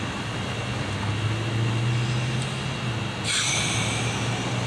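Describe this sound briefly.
Steady mechanical background drone with a constant thin high whine.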